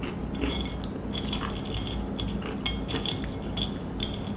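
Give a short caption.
Small Teddy Grahams crackers being moved around a china plate by hand, clicking and scraping against the porcelain in a scatter of short ticks.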